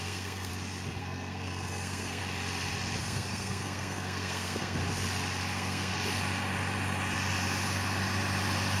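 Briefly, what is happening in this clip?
Valtra T151's 6.6-litre six-cylinder diesel tractor engine running steadily.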